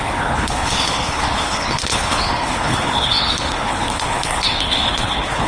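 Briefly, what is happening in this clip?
Campfire of damp wood crackling: sharp, irregular pops and snaps over a low hiss.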